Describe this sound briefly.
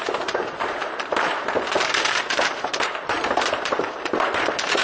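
Fireworks going off in quick succession: a dense crackle of firecrackers and bursting shells.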